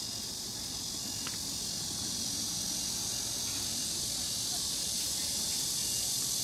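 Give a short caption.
Steady high-pitched chorus of insects, over a low outdoor rumble.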